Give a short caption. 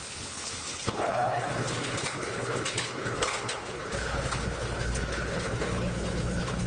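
Soaked soybeans tumbling and rattling into a steel bin.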